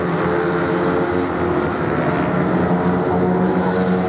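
Several racing motorcycles running hard together on a sand track, their engines blending into one loud, steady drone of overlapping pitches.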